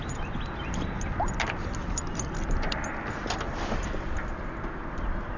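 Light metallic jingling and clinking of a dog's collar and leash clip as the dog moves and leans over the boat's side, a scatter of small sharp clicks over a steady background hiss.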